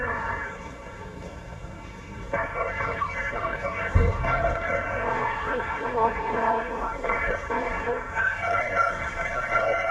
Bugle Call, Rynek, Tarnów, Poland - (668 BI) Hourly Bugle call at Tarnów market square
Binaural recording of an hourly bugle call at market square in Tarnów. Unfortunately it occurred a few minutes earlier than it supposed to.
Recorded with Sound Devices MixPre 6 II and DPA 4560.
województwo małopolskie, Polska, 2 August 2020, 11:57